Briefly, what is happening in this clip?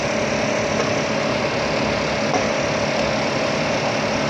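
Chopped pork intestines sautéing in a stainless steel pot: a steady sizzle under a constant low hum, with a few sharp clicks of the wooden spatula against the pot.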